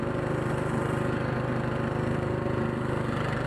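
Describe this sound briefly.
Riding lawn tractor's engine running steadily under load while its front blade pushes snow.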